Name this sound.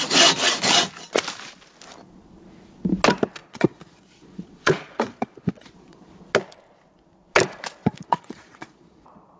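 saw and hatchet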